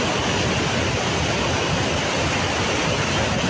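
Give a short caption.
Muddy floodwater of a flash flood after a cloudburst rushing and churning in a swollen torrent, a steady loud wash of water noise.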